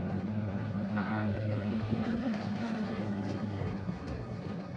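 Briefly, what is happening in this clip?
Racing boat engines running as a steady low drone for about half the time, turning to a rougher noise, and fading out.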